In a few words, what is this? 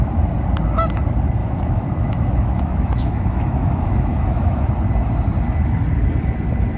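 goose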